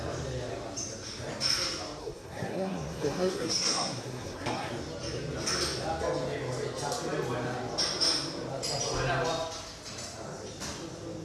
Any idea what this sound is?
Soundscapes > Indoors
This audio contains sounds inside a bar like conversations ,speeches, forks,glasses.